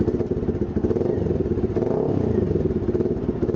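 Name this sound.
motorcycle exhaust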